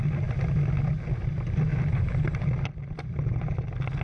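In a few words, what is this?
wind and water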